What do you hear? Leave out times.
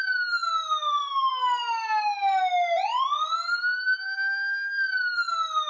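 Emergency vehicle siren, close, sounding a slow wail. Each cycle rises quickly in pitch, holds briefly at the top.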